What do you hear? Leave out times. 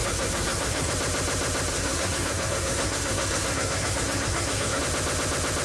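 Speedcore track.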